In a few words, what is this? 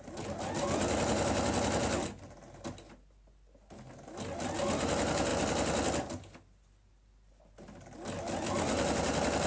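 sewing machine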